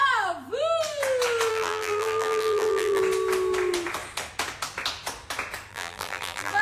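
A woman clapping her hands fast and steadily from about a second in, over her own excited wordless vocalising. It starts with swooping cries, then a long held note that slowly falls in pitch, and short rising squeals near the end.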